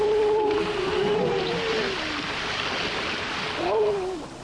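Seal calling: a long wavering moan that lasts about two and a half seconds, then a shorter moan near the end that rises and falls, over a faint steady hiss.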